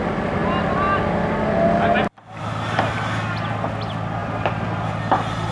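Voices calling over a steady motor hum, broken off abruptly about two seconds in. Then the steady low drone of a river ferry's engine under way, with a few short high sounds over it.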